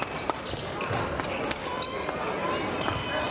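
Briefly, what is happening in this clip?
Badminton rallies in a busy, echoing sports hall: court shoes squeaking on the wooden floor, with sharp racket strokes on shuttlecocks and a steady background of many voices.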